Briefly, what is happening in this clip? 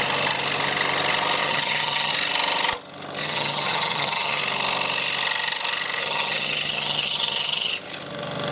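Scroll saw running steadily, its reciprocating blade cutting through a walnut shell. The cutting noise grows louder and fades several times as the nut is fed into the blade and turned.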